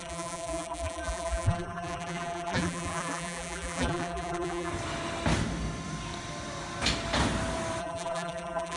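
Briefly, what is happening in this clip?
Pneumatic duct folding machine on an HVAC duct production line bending a galvanized steel sheet into an L-shaped duct half. A steady motor whine switches on and off repeatedly.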